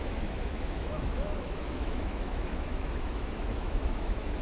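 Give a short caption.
Steady rushing noise of a waterfall and the river below it.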